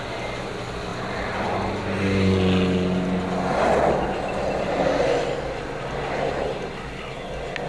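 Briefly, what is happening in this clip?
Car in motion heard from inside the cabin: steady road and tyre noise.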